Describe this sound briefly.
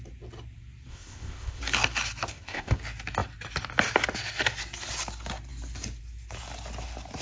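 Paper cash envelopes and banknotes being handled.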